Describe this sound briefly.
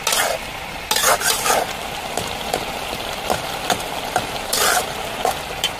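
A metal ladle stirring a pot of chopped colocasia leaf curry, clinking and scraping against the metal pot over a steady sizzle of the cooking greens.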